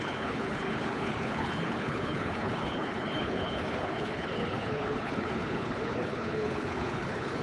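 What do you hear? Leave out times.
O-gauge three-rail model trains running around the layout: a steady whir and rumble of locomotive motors and wheels on the track.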